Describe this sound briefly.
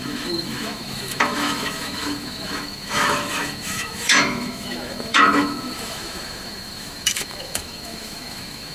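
Metal clanks and knocks from a small steel wood stove as fire tongs poke the kindling in its firebox, about six scattered strikes, some ringing briefly. A steady high insect trill runs underneath.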